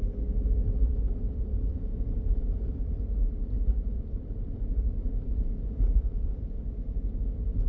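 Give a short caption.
Steady road noise of a car driving on a concrete road, heard from inside: a low, even rumble of tyres and engine with a faint steady hum running through it.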